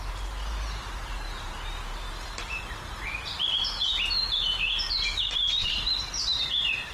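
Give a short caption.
Wild songbirds singing.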